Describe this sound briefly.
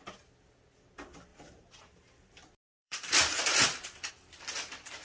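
A cardboard delivery box and its plastic bag being opened by hand.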